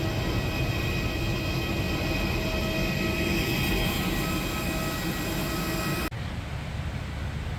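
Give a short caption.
Jet engine whine, several steady high tones over a loud rumble, heard from inside an Airbus A320 cockpit.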